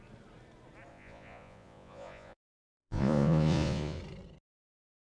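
Shouting and voices on a football practice field, with a sharp smack right at the start. The audio then cuts to silence, and a loud tiger roar follows a little after halfway, lasting about a second and a half and fading out.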